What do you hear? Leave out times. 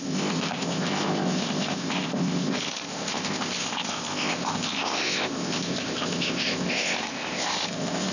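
A Doberman chewing and crunching through a whole raw quail, a close, continuous run of crackles and crunches. A steady low hum sits underneath.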